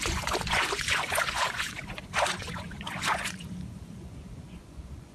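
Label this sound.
wading footsteps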